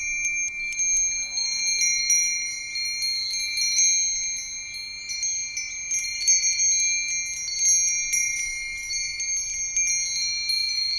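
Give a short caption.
Five Japanese fūrin wind chimes ringing together in the breeze: Myochin iron fire-chopstick chimes, Nambu cast-iron bells, Nousaku and sanukite chimes. Frequent light strikes over long, bright, high bell tones that ring on and overlap.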